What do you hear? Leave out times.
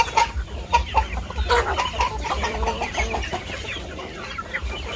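A flock of chickens clucking as they feed.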